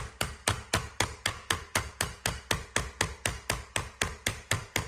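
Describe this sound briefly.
A nail is being hammered into a wooden block with the side of a pistol-mounted Lead & Steel Pandora red dot sight, as a torture test of the optic's housing.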